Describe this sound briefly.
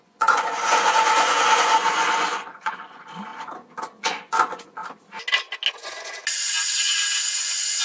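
Metal lathe turning a short steel bar held in a three-jaw chuck. Clinks and knocks of the bar being handled and clamped alternate with two long stretches of the lathe running, a steady sound with a high whine, while steel chips come off the bar.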